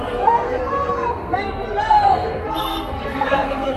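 Crowd of people talking at once: a dense babble of overlapping voices, with a few louder calls standing out of it.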